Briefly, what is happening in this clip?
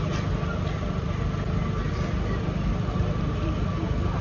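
Steady low rumble of road traffic and running vehicle engines, with a faint steady hum and a few light clicks of a metal fork on a plate.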